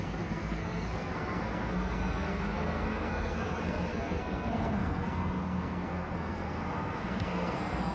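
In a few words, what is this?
engine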